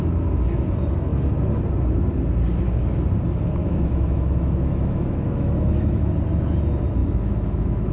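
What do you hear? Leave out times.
Heuliez GX 327 city bus standing at a stop with its engine idling: a steady low rumble, with a few light clicks on top.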